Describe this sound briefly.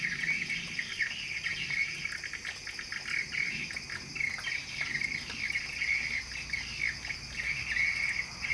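Swiftlet calls.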